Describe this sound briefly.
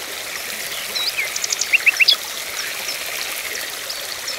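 Small birds chirping and calling in short scattered bursts over a steady rush of running water.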